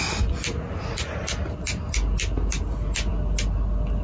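A series of about ten sharp clicks at an uneven pace, following a brief soft hiss at the start.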